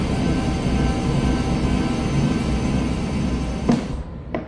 Sound effects > Other mechanisms, engines, machines
Hydraulics Moving
Recorded the sound of an adjustable desk that I bought recently using my laptop. Lasts 9.5 seconds before finishing with a thud.